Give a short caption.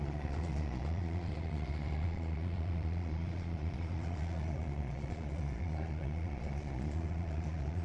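Light rail train running at speed, heard from inside the passenger car: a steady low rumble with wheel and track noise.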